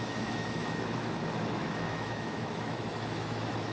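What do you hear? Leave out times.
Army helicopter hovering low with its rotor and engines running steadily, its rotor downwash blowing water off the wet ground. A loud, unbroken rotor noise with a faint steady high whine.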